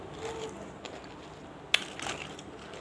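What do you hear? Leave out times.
Banslochan (tabasheer) pieces being bitten and chewed close to the microphone, with sharp crunches and crackles.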